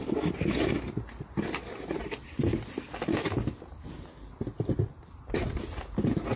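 Soil, straw and potatoes tipped out of a fabric grow bag into a plastic tub: rustling of the bag and dry straw, with scattered dull thuds as clumps and potatoes drop in.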